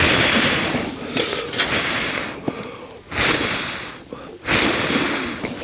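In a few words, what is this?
breathing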